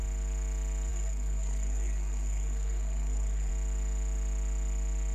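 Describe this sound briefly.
Steady electrical mains hum picked up in the recording: a low buzzing drone with a thin high whine above it, unchanging throughout.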